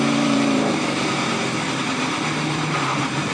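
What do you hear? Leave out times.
NASCAR Cup car's V8 engine heard through the in-car camera of a car caught in a multi-car crash. The engine note falls slowly in pitch as the car slows.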